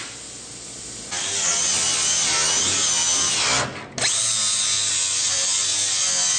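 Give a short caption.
Angle grinder with a cut-off wheel cutting through the sheet-steel transmission tunnel of a Mazda Miata body shell, a steady high grinding.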